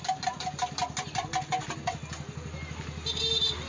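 A spoon beating eggs in a steel tumbler: rapid ringing metal clinks, about six a second, that stop about two seconds in. A low steady hum runs underneath, and a brief hiss near the end comes as the beaten egg is poured onto the hot griddle.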